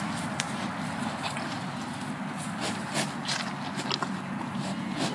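Calves mouthing at an orange held out by hand and shuffling their hooves on dry grass, heard as scattered light clicks and rustles over a steady outdoor hiss.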